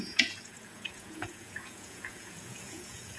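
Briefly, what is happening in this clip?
Fish steaks being laid into simmering masala gravy in a clay pot: small wet splashes and plops over a steady bubbling.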